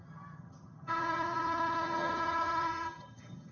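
Scoreboard horn sounding one steady blast of about two seconds, starting a little after half a second in: the signal that the period's clock has run out.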